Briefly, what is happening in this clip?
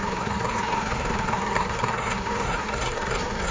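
Sonalika DI RX tractor's three-cylinder diesel engine working under load as it pulls a fully loaded trolley through soft mud.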